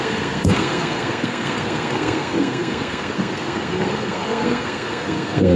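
A single sharp click of a computer keyboard key being pressed, about half a second in, over a steady faint room hiss.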